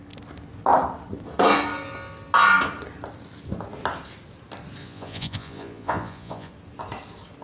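Stainless-steel dishes knocked and set down on a counter: three clangs with a ringing tail in the first three seconds. Then soft crumbling and light taps as crumbled paneer is mixed by hand in a steel bowl.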